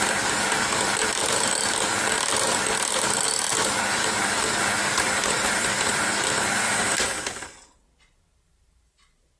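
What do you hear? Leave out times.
Electric hand mixer running steadily, its twin beaters whipping a thick chocolate, mascarpone and cream mixture in a glass bowl.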